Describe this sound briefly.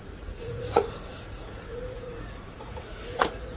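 Handling of paratha dough and a wooden rolling pin on a steel rolling board.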